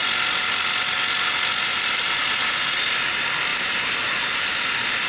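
Bridgeport vertical milling machine running, an end mill cutting 7075 aluminum: a steady hiss with a faint high whine, easing slightly about three seconds in.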